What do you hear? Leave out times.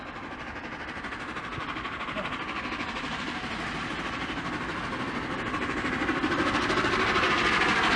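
LNER Peppercorn A1 Pacific steam locomotive 60163 Tornado approaching with a train of coaches, its exhaust and running noise growing steadily louder as it nears.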